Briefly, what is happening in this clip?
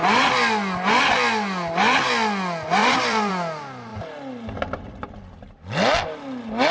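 Ferrari 458 Speciale's 4.5-litre V8, running through an Fi Exhaust valved system, revved repeatedly while stationary. It idles.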